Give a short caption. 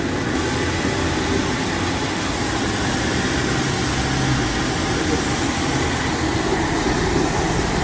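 Steady city street noise: a continuous traffic and engine rumble.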